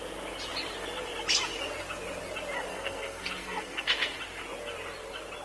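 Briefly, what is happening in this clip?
Several small birds singing and calling at once: many short whistles and chirps.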